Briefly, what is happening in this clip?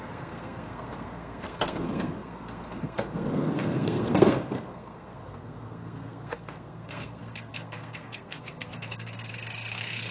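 A van's engine running steadily.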